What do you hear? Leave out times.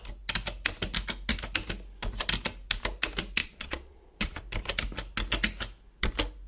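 Woodpecker pecking at wood: runs of rapid, irregular taps, with brief pauses between the runs.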